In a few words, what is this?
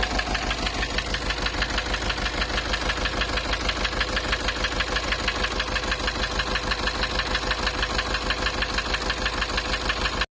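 diesel engine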